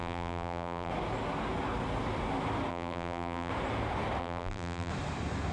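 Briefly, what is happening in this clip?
Steady road traffic noise from passing vehicles.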